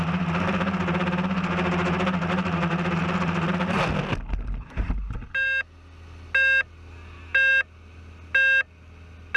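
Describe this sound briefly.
Quadcopter drone's motors and propellers running with a steady hum that wavers in pitch.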